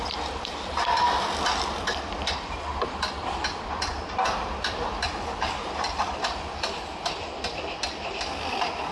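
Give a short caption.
Construction-site and traffic noise: a steady background rumble broken by frequent irregular knocks and clanks.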